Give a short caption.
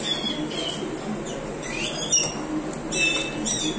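Sparrows chirping: short, high chirps and quick rising or falling calls in scattered bursts.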